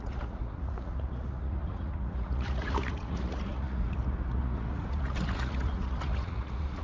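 Wind buffeting the microphone and water around a fishing kayak, a steady rumbling hiss, with a few short knocks about two and a half and five seconds in.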